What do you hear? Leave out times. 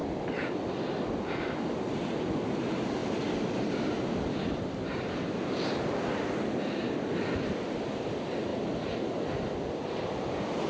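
Ocean surf washing steadily on the beach, with wind buffeting the microphone. A few faint short clicks sound over it.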